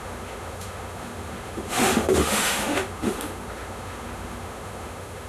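Wet mouth sounds of eating a mangosteen segment: a short slurp and chew about one and a half seconds in, followed by a few faint clicks, over low room tone.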